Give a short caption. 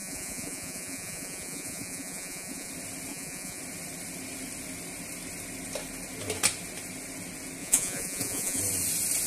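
Spice paste frying in oil in a steel kadai, sizzling with a hiss that slowly fades.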